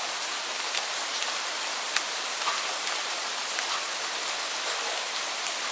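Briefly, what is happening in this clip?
Steady rain: an even hiss with many small drops tapping through it.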